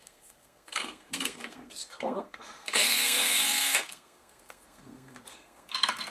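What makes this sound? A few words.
power drill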